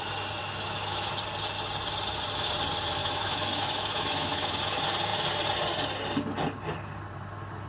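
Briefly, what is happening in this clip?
Hand-held flat chisel scraping a palm-wood blank spinning on a wood lathe, over the lathe motor's steady hum.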